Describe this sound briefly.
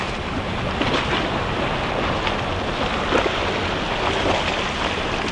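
Steady wash of sea waves with wind rumbling on the microphone, and small splashes breaking through now and then; no distinct engine note.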